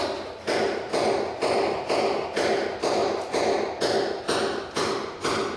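Steady rhythmic tapping on a wall-mounted switch or outlet plate in its box, about two strikes a second, each ringing briefly.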